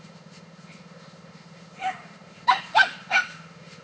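Puppy barking: one short bark about two seconds in, then three sharp barks in quick succession near the end, over a low steady background hum.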